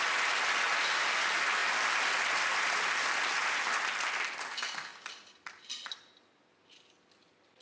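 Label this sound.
audience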